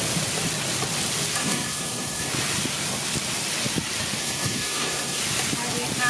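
Pad Thai noodles sizzling on a large flat iron pan, a steady frying hiss, while a metal spatula and ladle toss and scrape them with occasional light clicks of metal on the pan.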